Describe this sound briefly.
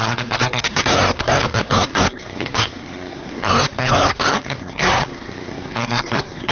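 A person talking in phrases with short pauses, over a faint steady electrical hum.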